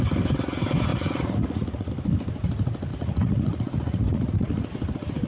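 Small engine of an outrigger boat idling with a fast, even chugging.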